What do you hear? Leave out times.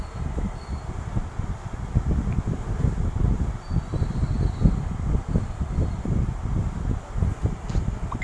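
Rough, uneven low rumbling noise throughout, with a few faint, brief high ringing tones now and then.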